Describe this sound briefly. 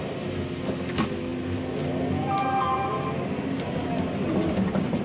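Tracked excavator's diesel engine and hydraulics running under load, heard from inside the cab, with a whine that rises and falls several times as the operator works the controls. Occasional knocks come from the bucket and thumb handling logs.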